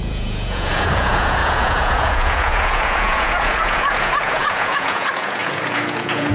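Studio audience applauding and laughing, swelling about a second in.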